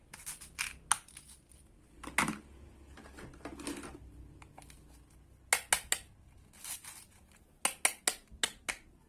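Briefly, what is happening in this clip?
Toy plastic fruit and vegetables being handled and pretend-cut: many irregular sharp clicks and taps of hard plastic pieces against each other and a plastic board, with short rasps as the Velcro-joined halves are pulled and cut apart.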